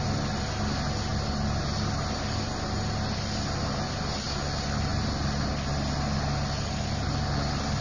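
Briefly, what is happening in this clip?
Helicopter running on the ground with its rotor turning: a steady high turbine whine over the low beat of the rotor.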